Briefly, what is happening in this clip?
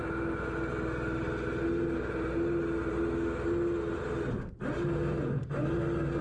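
Electric winch motor running steadily with a constant hum as it reels in cable, pulling an aluminum boat up a ramp into a pickup bed.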